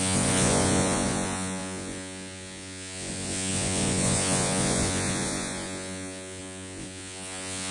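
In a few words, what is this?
sea waves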